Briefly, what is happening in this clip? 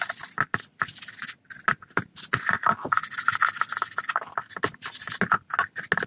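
Irregular scratchy rubbing strokes of a small hand-held pad worked over a painted leather bracer, broken by small handling clicks and a couple of sharp knocks as the bracer is moved on a stone countertop.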